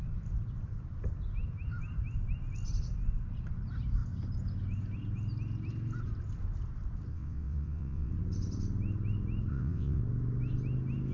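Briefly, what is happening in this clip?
A motor running with a low hum.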